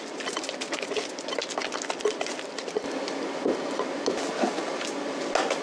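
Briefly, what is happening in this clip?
Silicone spatula stirring and scraping a thick sweet potato mousse in a glass bowl, with irregular soft squelches and sharp knocks of spatula and bowl against glass.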